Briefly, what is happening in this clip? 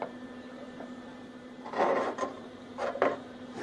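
Metal grill parts being handled and fitted by hand: irregular clinks, knocks and scraping.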